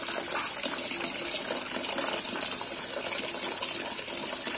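Small fountain jet splashing steadily into a steel basin of water.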